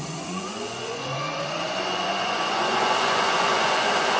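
A VFD-driven three-phase electric motor, running on its own with no lathe attached, speeds up: its hum rises in pitch over the first couple of seconds and then holds steady. It runs smoothly, with no vibration. A thin, steady high-pitched whine sits above it.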